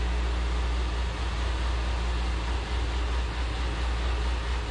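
Steady, loud mechanical drone with a deep hum underneath, holding an even level with no revving or rise in pitch. This is the dyno cell between pulls rather than an engine under load.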